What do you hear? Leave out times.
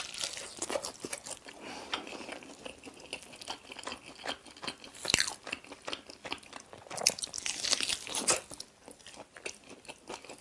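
Close-miked eating of sauce-coated mala volcano chicken wings: irregular crunchy bites and chewing throughout, with a few louder crisp bursts.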